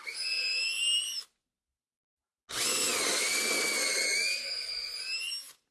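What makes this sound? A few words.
cordless drill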